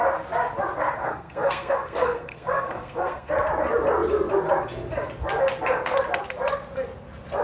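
German Shepherd puppies barking and yipping in rapid, repeated calls, several short yelps a second.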